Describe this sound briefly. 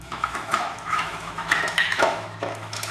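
Plastic treat-puzzle dog toys being nosed and pawed, knocking and sliding on a tiled floor: an irregular run of clacks and rattles.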